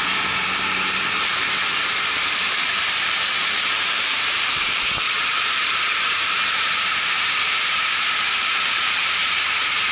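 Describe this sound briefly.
Kubota ARN460 crawler combine harvester running steadily at close range while cutting and threshing lodged rice.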